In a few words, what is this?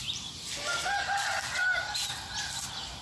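rooster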